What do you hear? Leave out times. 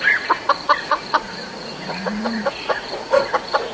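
A run of bird calls from three clips. First come rapid repeated calls from an unseen bird.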